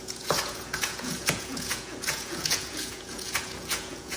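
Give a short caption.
Chef's knife chopping scallions on a plastic cutting board.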